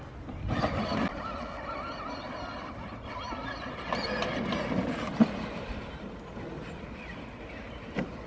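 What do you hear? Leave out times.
Power Wheels Kawasaki ride-on ATV driving on its new 12-volt 18Ah sealed lead-acid battery: electric drive motors and gearboxes whining as the plastic wheels roll.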